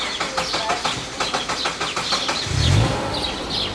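Small birds chirping repeatedly, with a run of quick sharp clicks over the first half and a short dull thump about three seconds in.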